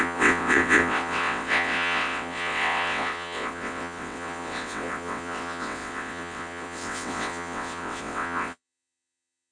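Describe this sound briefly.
A wooden spoon stirring in a stainless-steel stock pot, knocking against the pot a few times.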